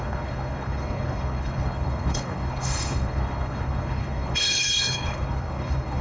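Sheffield Supertram tram running slowly in with a steady low hum. A brief high hiss comes about three seconds in, then a loud, high-pitched tone lasting about half a second, the loudest sound, near five seconds in.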